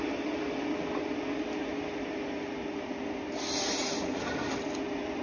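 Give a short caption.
John Deere 953MH tracked harvester running steadily under load, its engine and hydraulics making a constant drone with a steady whine, as its Waratah 622B head feeds and processes a stem. Several short, sharp hissing bursts break through, the head's saw cutting the stem to length.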